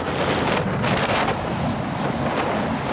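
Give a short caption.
A field of pro stock dirt-track race cars running laps, several engines at once, their pitch rising and falling as the cars pass and circle the oval.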